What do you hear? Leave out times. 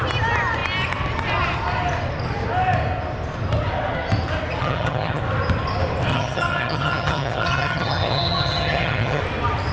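Basketball game in an echoing gym: a ball bouncing on the hardwood floor among players' and spectators' shouts and chatter, with a few short high squeaks.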